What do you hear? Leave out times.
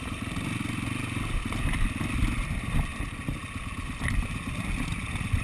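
SWM 300RS enduro motorcycle's single-cylinder four-stroke engine running at low speed over rough dirt, with occasional knocks and clatter from the bike going over bumps.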